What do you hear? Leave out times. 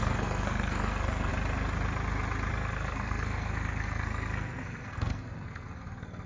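Massey Ferguson 431 tractor's diesel engine running as the tractor is driven.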